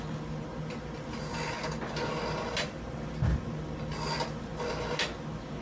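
Rotary telephone dial being wound round and let go to spin back, with faint ticking and rubbing as it returns and a few sharp clicks spaced a couple of seconds apart.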